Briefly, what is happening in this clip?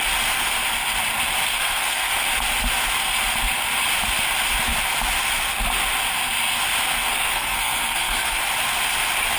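Skis sliding and carving over snow at speed, a steady rushing hiss, with wind buffeting the microphone and a few sharp knocks.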